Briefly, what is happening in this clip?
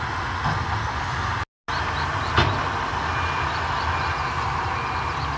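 Heavy earthmoving machinery running steadily: Shantui crawler bulldozer engines and tracks working with dump trucks nearby, with a few sharp knocks.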